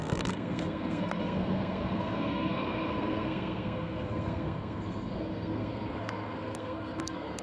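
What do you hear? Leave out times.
Boeing 767's twin turbofan engines at taxi power, a steady jet whine over a low rumble.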